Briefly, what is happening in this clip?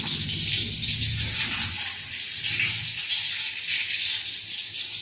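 An egg frying in hot oil in a small wok, sizzling and crackling steadily.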